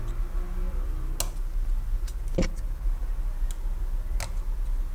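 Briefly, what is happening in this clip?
Scattered light clicks and taps of a small tool on an opened iPhone 12 as its flex cable connectors are unplugged. About six clicks.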